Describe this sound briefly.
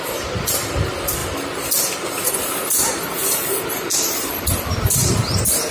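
A crawling baby's palms slapping on a smooth tiled floor.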